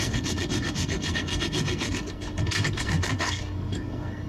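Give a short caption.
Hand tool scraping the plastic case of a laptop power adapter.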